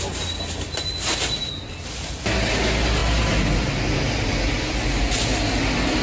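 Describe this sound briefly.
Thin plastic produce bag rustling and crinkling as vegetables are put into it, over the steady low hum of a supermarket.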